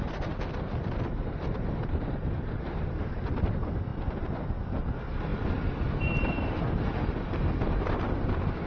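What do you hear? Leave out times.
Heavy wind buffeting the microphone of a moving motorcycle: a steady low rush, with engine and road noise buried underneath.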